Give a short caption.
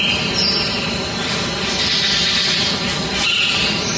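Small birds singing.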